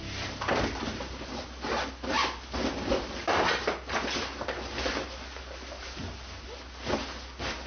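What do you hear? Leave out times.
A fabric bag being handled and zipped, with irregular rustles and zip strokes of cloth and clothing.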